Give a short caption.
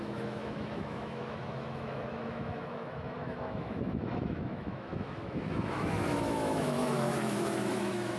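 Race car engines at high revs passing on the circuit, one car after another, their notes sliding up and down in pitch through gear changes as they go by. The sound is loud throughout.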